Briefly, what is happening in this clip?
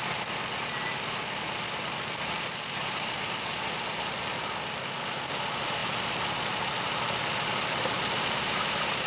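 Fire-service pump engines running steadily.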